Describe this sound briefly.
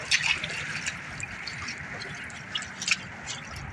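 A dog wading and splashing through a shallow creek, over a steady rush of flowing water.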